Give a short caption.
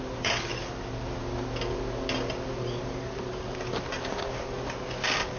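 Wire for a piñata frame being handled and twisted together by hand: scattered light metallic clicks and scratches as the wires rub and tap against each other and the table, about eight in all, over a faint steady hum.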